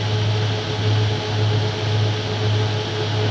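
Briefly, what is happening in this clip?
Steady low electrical hum with a faint higher steady tone over an even hiss: the background noise of the recording setup, with no keystrokes or other events standing out.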